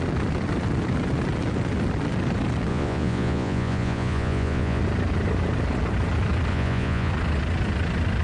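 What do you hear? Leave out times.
Helicopter in flight: steady, unchanging engine and rotor drone with a faint high whine.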